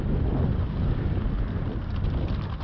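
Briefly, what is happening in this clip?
Wind buffeting the microphone of an action camera on a mountain bike descending a loose rocky scree trail at speed, with the tyres and bike rattling and crunching over the stones throughout.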